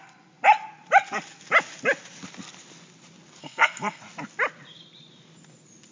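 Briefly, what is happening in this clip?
A dog giving short, high barks in two quick runs.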